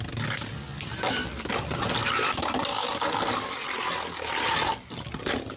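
A 3D-printed Beyblade and another Beyblade spinning and colliding in a plastic stadium. There is a loud hit at the very start, then rapid clacks and a grinding scrape that die down about five seconds in, leaving scattered clicks.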